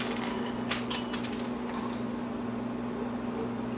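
Pieces of dry dog kibble dropped by hand into a rubber treat toy, a few light clicks in the first second and a half. A steady low hum runs underneath.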